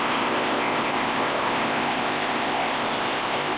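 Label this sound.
creek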